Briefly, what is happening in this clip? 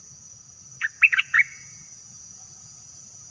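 A bulbul calling.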